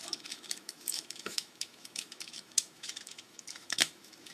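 Plastic parts of a small transforming robot toy clicking and rattling in quick, irregular succession as it is folded by hand into car mode, with a sharper snap about four seconds in.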